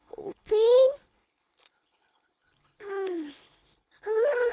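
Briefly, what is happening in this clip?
A young boy's voice sighing and groaning as he wakes and stretches: a long falling sigh, a short rising moan.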